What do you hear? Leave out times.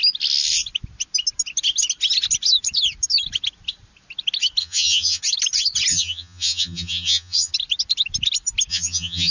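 A goldfinch mule, a goldfinch × canary hybrid, sings a long run of rapid twittering, trilling phrases with short pauses between them. Faint low thuds sound irregularly underneath.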